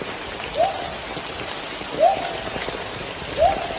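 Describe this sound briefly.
Steady rain-like hiss of falling rain.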